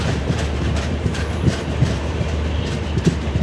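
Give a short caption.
LHB passenger coach running along the track: a steady low rumble of wheels on rail with a dense, irregular rattle of clicks.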